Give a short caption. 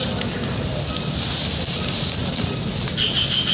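Steady high-pitched insect chorus, crickets or cicadas chirring as one continuous drone with a thin steady tone in it.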